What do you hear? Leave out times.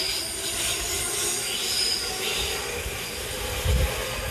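A JR East 205 series electric train running past at close range.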